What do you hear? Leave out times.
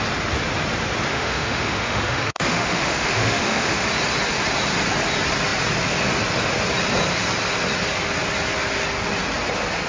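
Steady, loud noise of factory machinery running: conveyor belts and packaging machines on a dairy production line.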